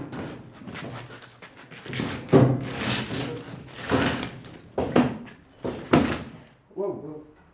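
Irregular knocks, scrapes and thuds as a heavy workshop machine is tilted and walked across a tiled floor by hand.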